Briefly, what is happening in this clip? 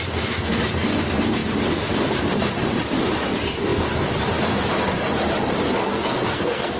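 Freight train of covered hopper cars rolling past close by: a steady rumble of steel wheels on rail, broken by frequent clicks as the wheels cross the rail joints.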